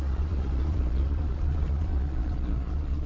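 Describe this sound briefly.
Steady low rumble of a road vehicle on the move, with no breaks or changes.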